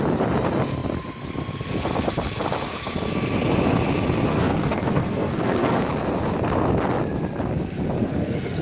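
DIY electric mountainboard under way on asphalt: a steady rumble of the tyres rolling over the rough surface and wind on the microphone, with a faint whine from the electric motors that drifts up and down in pitch with speed.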